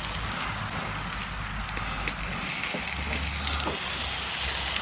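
Steaks sizzling on the grate of a small charcoal grill, a steady faint hiss, with a few light clicks as the meat is turned with tongs.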